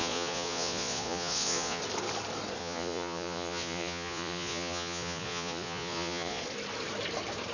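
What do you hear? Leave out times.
Water trickling steadily and faintly, with a few brief louder moments.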